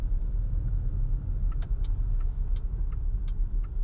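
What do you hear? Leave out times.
Proton Iriz driving on the road, heard inside the cabin: a steady low rumble of engine and tyres.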